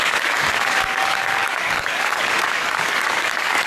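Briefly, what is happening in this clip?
A large audience applauding.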